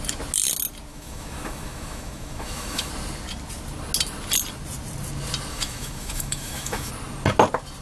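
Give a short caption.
Metal clicks and knocks from a single-pot brake master cylinder being handled and its parts fitted into the bore.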